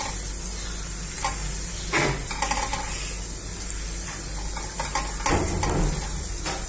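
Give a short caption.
Shankarpali pieces deep-frying in hot oil with a steady sizzle. A wire-mesh skimmer stirs them in the pan, making occasional brief clinks.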